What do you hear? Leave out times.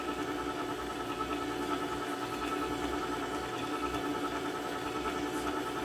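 Vertical slow juicer's motor running with a steady hum.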